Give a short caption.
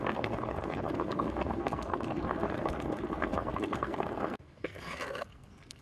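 Thick fish curry bubbling at a boil in a clay pot, a dense crackle of small popping bubbles.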